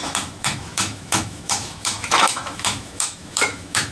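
A small hammer tapping a plastic wall plug into a drilled hole in a brick wall: about a dozen light, even strikes, roughly three a second.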